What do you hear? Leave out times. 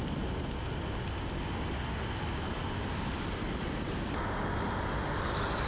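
Motorcycle riding at speed along a highway: a steady, loud rush of wind over the microphone mixed with engine and road noise.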